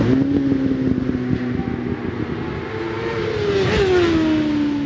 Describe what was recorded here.
british superbikes 2002 ... superstock second qualifying ... one point stereo mic to minidisk ...